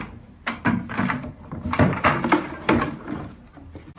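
Plastic 5-gallon bucket and water jug knocking and clattering against a wooden workbench as the bucket is turned over the jug and the pair is flipped upright: a quick series of knocks, loudest around the middle.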